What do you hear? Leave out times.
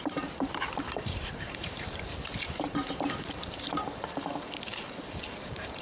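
Raw chicken legs squelching and smacking as hands rub spices into them in an enamel bowl.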